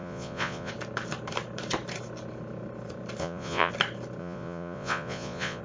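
Tarot cards being shuffled by hand: a soft, irregular run of small clicks and taps as the cards slip against each other.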